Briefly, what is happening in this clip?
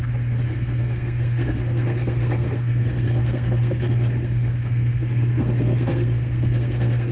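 Derwent Lightfast coloured pencil scratching softly on paper in small shading strokes, over a steady low hum.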